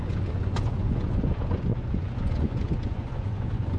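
Six-seater golf cart driving along a dirt lane: a steady low rumble with wind buffeting the microphone, and a few light clicks.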